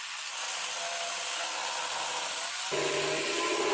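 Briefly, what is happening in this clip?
Corded electric angle grinder fitted with a chainsaw attachment, running at full speed and cutting into a wooden bench.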